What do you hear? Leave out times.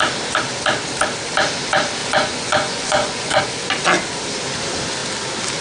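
Knife chopping carrots on a wooden cutting board.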